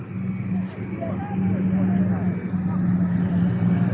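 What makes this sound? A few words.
vehicle engine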